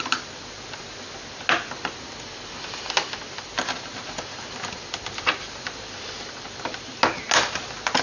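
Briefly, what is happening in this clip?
Irregular clicks, snaps and scrapes of a Toshiba Satellite C660D laptop's plastic case and keyboard being pried and handled with hand tools.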